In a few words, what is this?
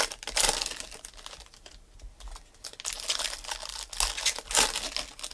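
card pack wrapper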